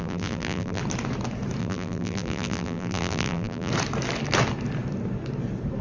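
Plastic marshmallow bag crinkling as a hand reaches into it and pulls out a marshmallow: a run of soft crackles, loudest about three and a half to four and a half seconds in.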